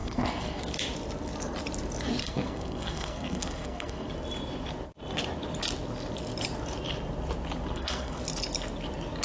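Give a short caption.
Close-up chewing and crunching of crispy fried chicken, with scattered sharp crunches as it is bitten and chewed.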